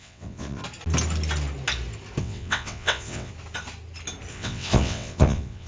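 Scattered sharp knocks and clinks of hammer and block work on a concrete-block wall, several strikes in quick succession about two and a half seconds in and again about five seconds in. A low hum sounds about a second in.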